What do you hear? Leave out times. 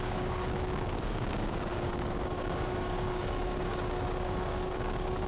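Kawasaki Z800 inline-four motorcycle engine cruising at highway speed under heavy wind rush.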